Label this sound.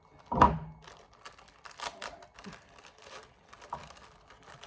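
snack wrapper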